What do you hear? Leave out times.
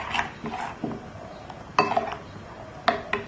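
Metal spoon stirring and scraping batter in a ceramic bowl, clinking against the bowl in quick runs with short pauses between.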